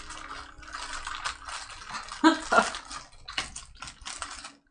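Clear plastic packaging bag crinkling and rustling as it is handled and pulled open, a dense run of crackles. About two and a half seconds in, a short voice sound rises above it.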